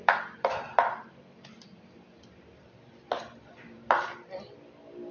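Fish-meatball dough being slapped and worked by hand in an aluminium bowl: about six sharp, wet slaps and knocks, three in quick succession near the start and three more after a pause.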